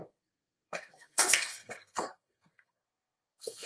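Kitchen clatter: a sharp knock at the start, then several short clinking, crackling noises as utensils are handled and a large cabbage leaf is cut.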